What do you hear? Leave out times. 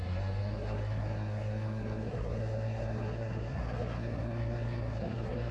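Pickup truck engine running at a steady low drone while driving slowly over a rough dirt trail, with a few sharp knocks and creaks as the truck rides over bumps.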